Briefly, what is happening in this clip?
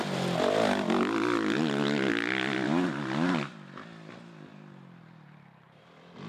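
Honda TRX250R two-stroke quad engine revved hard and eased off again and again as it is ridden round a rough track, its pitch climbing and falling, with loud bursts of throttle and quieter stretches between.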